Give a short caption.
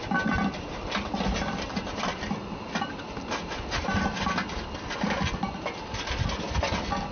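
Lit charcoal briquettes being shaken out of a metal charcoal chimney, clattering and clinking onto a cast-iron Dutch oven lid in a long run of small knocks.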